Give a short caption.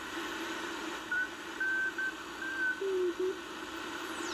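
A solid-state-converted BC-455-B shortwave receiver is tuned across the band and played through an amplified speaker. Static hiss runs throughout, whistles sweep up and down in pitch as the dial passes signals, and Morse code signals beep on and off at several different pitches.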